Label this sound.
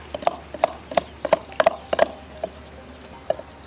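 knocking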